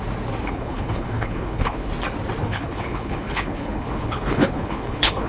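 Close-miked eating sounds from a person eating shrimp by hand: scattered wet lip smacks and small clicks as the shrimp is peeled and chewed, getting more frequent toward the end, with a louder sucking sound near the end as a shrimp is put to the lips.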